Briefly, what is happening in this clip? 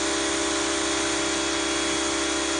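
Electric pressure washer running steadily, its motor-driven pump humming under the hiss of the water jet on the wooden deck.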